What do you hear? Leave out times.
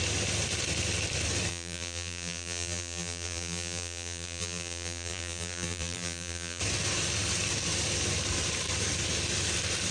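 Raw chicken pieces frying in hot ghee with browned onion in a non-stick pan: a steady sizzling hiss.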